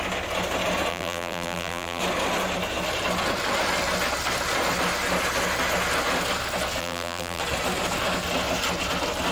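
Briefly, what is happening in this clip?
Dump truck's diesel engine running steadily while the raised bed tips a load of crushed stone, which pours out the tailgate with a continuous rushing, rattling noise.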